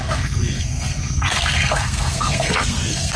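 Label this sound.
water splashing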